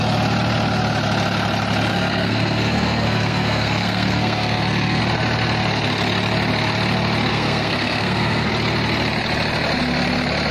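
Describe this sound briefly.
Trakstar 540 tractor's diesel engine running steadily under load, pulling a mouldboard plough through hard, dry soil.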